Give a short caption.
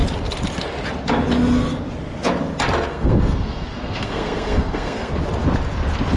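Footsteps crunching over railway track ballast, a string of irregular sharp crunches and knocks, with wind rumbling on the body-worn microphone.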